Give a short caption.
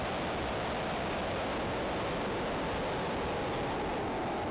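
Model aircraft in flight heard from its onboard camera: a loud, steady rush of air over the camera, with the motor's whine underneath.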